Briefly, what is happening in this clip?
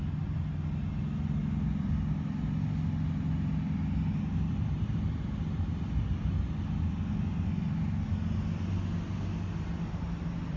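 Steady road noise of a car moving at highway speed, heard from inside the cabin: an even, low rumble of tyres and engine.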